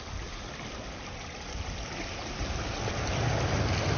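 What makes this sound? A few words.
ocean waves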